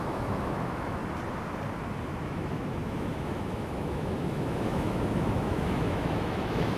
大溪, 太麻里鄉南迴公路 - on the beach
on the beach, Sound of the waves, traffic sound
Zoom H2N MS+ XY